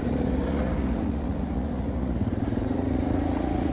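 Motorcycle engine running while riding in traffic, its note rising and falling gently.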